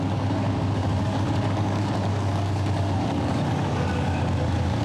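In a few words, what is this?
truck engine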